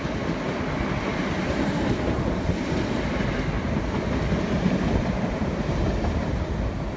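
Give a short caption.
Class 319 electric multiple unit running along the platform close by, with wheels rumbling on the rails.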